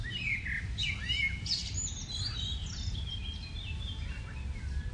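A songbird singing a quick run of rising and falling chirps and trills for about four seconds, over a steady low rumble.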